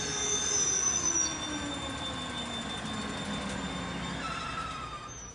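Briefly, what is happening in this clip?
Passenger train passing, its steel wheels squealing high against the rails while a lower tone slides down in pitch as it goes by.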